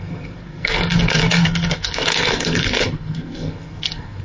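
Small packet of curry powder crinkling and rattling as it is shaken and tapped empty over a blender jug. There are about two seconds of rapid crackly rustling, starting about a second in.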